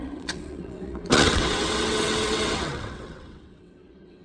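Personal countertop blender switching on abruptly about a second in, blending strawberries, banana and almond milk into a smoothie, then winding down and fading out over the last second or so.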